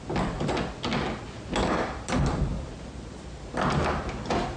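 A door being pushed against and its knob worked: a handful of short knocks and rattles, the sharpest about two seconds in.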